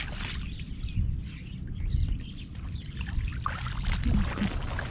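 Boots sloshing and squelching through shallow floodwater and mud, with small splashes and trickling water, over a steady low rumble.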